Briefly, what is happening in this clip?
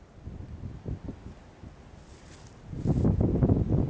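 Wind buffeting the camera microphone: a quieter stretch.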